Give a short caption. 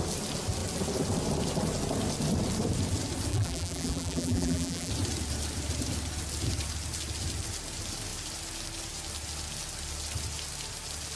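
Underwater sound picked up by a camera in a waterproof housing: a steady low rumble with fine crackle.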